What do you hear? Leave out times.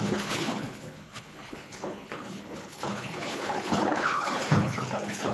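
Water splashing and sloshing as plastic basins are rinsed and emptied in a sink by hand, with occasional light knocks of plastic against plastic.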